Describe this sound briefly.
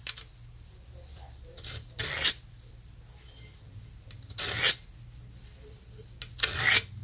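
A Lansky rod-guided sharpening hone being drawn along a clamped knife blade's edge.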